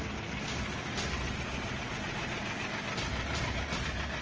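Toy model WDG3A diesel locomotive running along plastic track: a steady hum from the toy's motor and wheels, with sharp clicks now and then as the wheels cross the track joints.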